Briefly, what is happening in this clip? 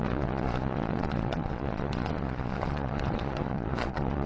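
Wind buffeting a bicycle-mounted camera's microphone over the hum of tyres rolling on a concrete road, with scattered sharp clicks and knocks from the bike going over bumps.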